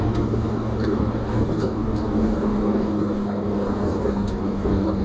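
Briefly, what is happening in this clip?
Engine and road noise inside a car cabin at highway speed: a steady engine drone whose pitch steps up and down a few times, over an even hiss of tyres on a wet road.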